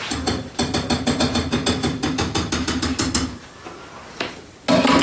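Kitchenware being handled: fast, even clicking of about seven a second over a low hum for around three seconds, then a short loud clatter of cookware about four and a half seconds in.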